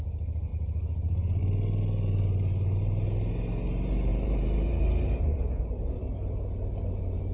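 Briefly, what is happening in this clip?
Honda NC750X motorcycle's parallel-twin engine running under way, a steady low rumble.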